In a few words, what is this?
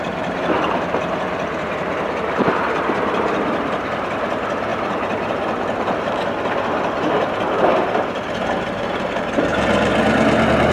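van engine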